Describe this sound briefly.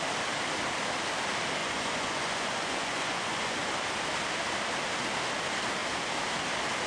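Large waterfall in heavy flow, plunging into a rocky pool and churning into rapids: a loud, steady rush of water with no breaks.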